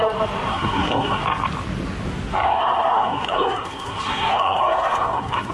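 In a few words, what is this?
PA announcer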